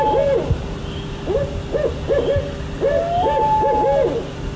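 An owl hooting: runs of short rising-and-falling hoots, one run led by a longer held note, over a faint low hum. The sound cuts off suddenly near the end.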